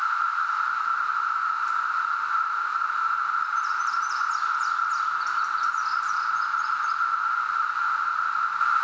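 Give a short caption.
Dense chorus of Brood XIII 17-year periodical cicadas (Magicicada), a loud, constant hum held at one steady pitch.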